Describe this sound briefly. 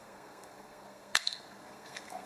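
A glass bottle of Sapporo Premium non-alcoholic beer and a glass being handled as the drink is opened and readied.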